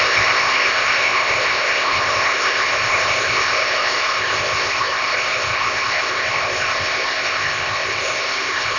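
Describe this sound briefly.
Bench grinder running with a steady low hum while a small nagasui (Klawing jade) stone is held against its spinning abrasive wheel, giving a continuous grinding hiss.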